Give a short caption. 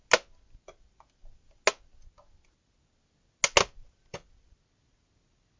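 Plastic retaining clips of an Asus all-in-one computer's casing snapping loose as the cover is pried apart by hand and with a plastic pry tool. Faint scraping and handling come first.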